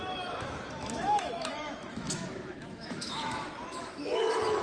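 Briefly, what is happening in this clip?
Basketball bouncing on a hardwood gym floor amid echoing spectator voices in a large hall.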